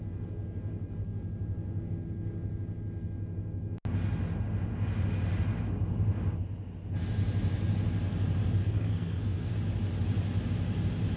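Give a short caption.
Helicopter in flight heard from inside the cabin: a loud, steady low drone with rushing air noise.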